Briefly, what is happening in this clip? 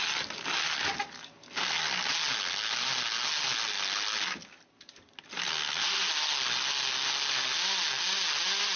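Power drill driving a 2-inch Milwaukee hole saw, its teeth worn off, grinding into the hardened lining of a bucket foundry. It runs in bursts with two short stops.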